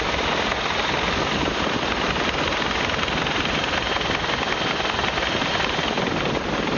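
Agusta-Bell AB 412 helicopter in flight, its rotor and turbine engines running loud and steady, heard from on board the airframe.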